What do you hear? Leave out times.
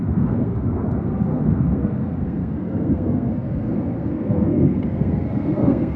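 Steady low rumble of distant aircraft engines.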